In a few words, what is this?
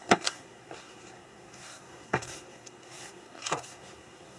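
book pages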